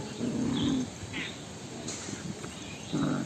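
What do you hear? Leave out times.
Puppies growling while they play-fight, in three short low spells.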